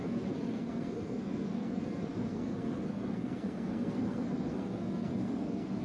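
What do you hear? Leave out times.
Steady low hum and noise inside a Tatra T3SU tram car standing at a stop.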